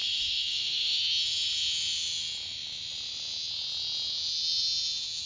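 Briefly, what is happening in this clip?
Chorus of cicadas buzzing, a loud, high, steady drone.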